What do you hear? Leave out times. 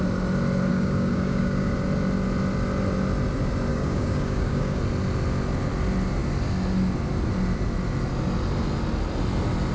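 Kawasaki Z650's parallel-twin engine running at a steady cruise under wind rush.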